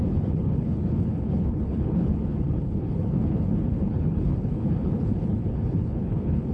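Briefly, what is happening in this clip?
Steady low rumble of a jet airliner's engines and rushing air heard inside the cabin during the climb after takeoff.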